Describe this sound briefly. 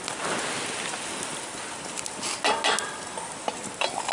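Metal utensils and camp pots clinking and clattering in irregular sharp knocks, starting with a fork against a cast-iron pot.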